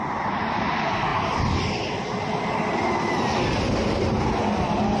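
A coach bus passing close by on a highway: a steady rush of engine and tyre noise that builds over the first second, with a low hum showing through in the second half.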